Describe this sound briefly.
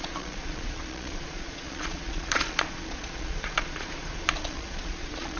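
Computer keyboard keys and mouse buttons clicking at irregular intervals as shortcuts are pressed.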